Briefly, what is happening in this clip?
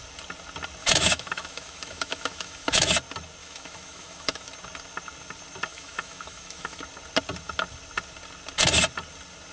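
Japanese raccoon dogs foraging in dry leaf litter close by.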